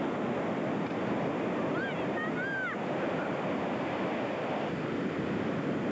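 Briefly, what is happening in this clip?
Surf breaking and washing up a sandy beach: a steady rush of noise, with wind on the microphone.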